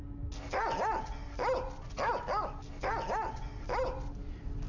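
A dog barking: short, high yapping barks, often in quick pairs, starting under a second in and repeating every half second or so, over a low steady hum.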